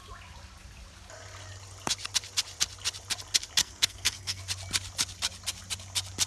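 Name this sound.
knocking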